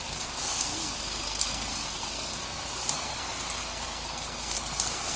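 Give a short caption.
Car engine running with a steady low rumble, under a hiss of road and wind noise.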